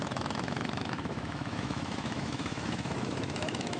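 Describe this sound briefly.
Motorcycle engines running steadily at low road speed, heard from on a moving motorcycle.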